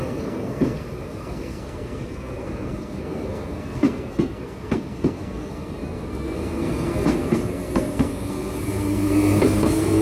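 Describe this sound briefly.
Z 20500 double-deck electric multiple unit pulling out and accelerating past.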